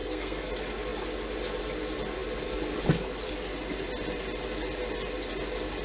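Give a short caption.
Kitchen tap running into a stainless steel sink.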